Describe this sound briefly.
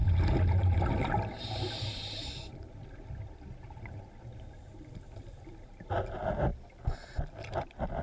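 A scuba diver breathing through a regulator underwater.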